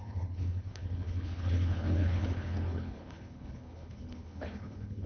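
Coloured pencil scratching on paper in light shading strokes, over a low steady rumble that stops about three seconds in. There is a single click about a second in.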